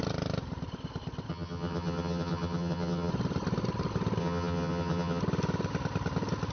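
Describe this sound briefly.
Mini bike's small single-cylinder engine running while being ridden, its revs rising and falling with the throttle.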